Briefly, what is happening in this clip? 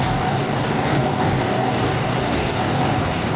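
A boat engine running steadily, a constant even hum that holds the same pitch and level throughout.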